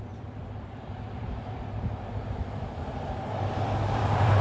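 A Class 43 HST power car's MTU diesel engine approaches at speed with a steady low drone. Together with wheel and rail noise it grows steadily louder, peaking near the end as the power car draws level.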